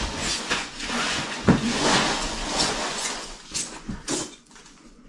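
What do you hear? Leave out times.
Rummaging in a large cardboard box of boxed plastic model kits: cardboard kit boxes scraping, sliding and knocking against each other and the carton, with rustling.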